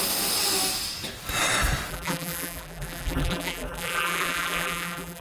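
A man breathing heavily and unsteadily, several long, shaky breaths in and out. There are two low thumps, about one and a half seconds in and again a second and a half later.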